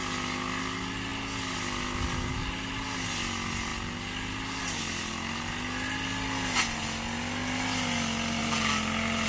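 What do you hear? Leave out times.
Backpack four-stroke brush cutter running at high speed, its engine pitch dipping briefly again and again as the blade bites into thick grass, with scattered sharp clicks.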